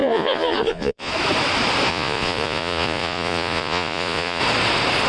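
Heavy rain pouring down, a steady hiss that begins abruptly about half a second in, after a brief burst of people's voices.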